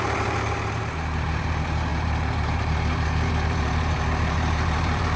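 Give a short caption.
International DT466 inline-six diesel of a 1997 International 4700 truck idling steadily.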